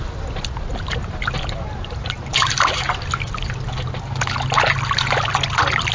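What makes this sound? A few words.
water splashing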